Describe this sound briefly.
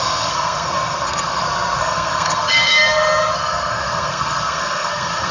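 Airbus A320-family airliner's jet engines running at high power during its takeoff roll: a steady, loud rush of engine noise.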